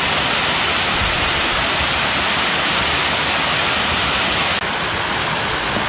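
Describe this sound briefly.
Waterfall pouring into a rocky pool: a steady hiss of falling water.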